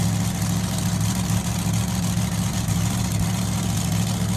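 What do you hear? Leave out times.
Raminator monster truck's supercharged V8 running at a loud, steady idle.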